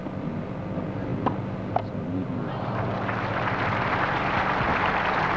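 Tennis ball struck by racquets three times in a rally, sharp pops over a steady low hum. Crowd applause then rises from about halfway and swells toward the end as the point finishes.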